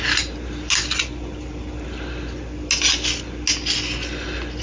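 Two metal spoons clicking and scraping against each other as sticky bread dough is scooped off them, a scattering of short sharp clicks.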